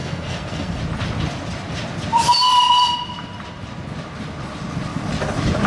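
Narrow-gauge steam locomotive running toward the listener with its working sound, then one short, loud blast on its steam whistle about two seconds in. The running sound grows louder near the end as the engine comes closer.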